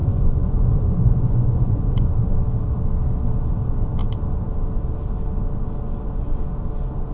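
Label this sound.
computer mouse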